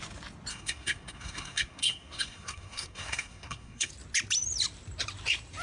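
Baby long-tailed macaque crying: a rapid, irregular string of short, high-pitched squeaks and shrieks, some sliding up and down in pitch, loudest about four to five seconds in. They are the distress cries of a youngster that its mother has refused to nurse and slapped away.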